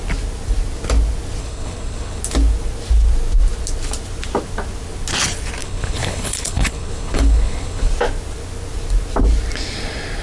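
Trading cards being handled on a tabletop: scattered light clicks and taps, with a few dull knocks. Near the end comes a short rustle as a stack of cards is picked up and thumbed through.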